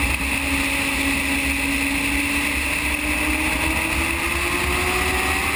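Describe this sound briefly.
Racing motorcycle engine heard onboard at speed.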